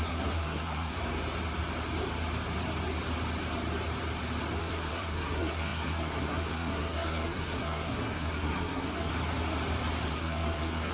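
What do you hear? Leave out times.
Observation-tower elevator climbing its shaft: a steady low hum and rumble of the lift running without letting up.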